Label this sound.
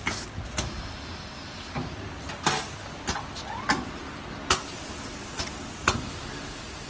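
pneumatic actuator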